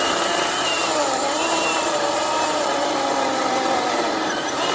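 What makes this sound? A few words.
chainsaw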